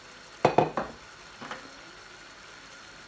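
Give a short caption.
Baila fish curry sizzling in a frying pan on a gas stove, a steady low hiss.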